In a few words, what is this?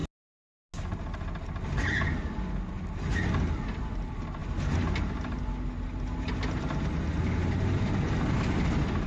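car engine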